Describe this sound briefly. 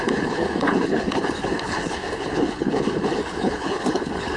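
Vehicle driving over a rough dirt track: a steady rumble of tyres and motion, with frequent small rattles and knocks.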